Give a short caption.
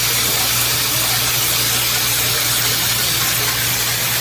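High-speed push-pull cap assembly machine running.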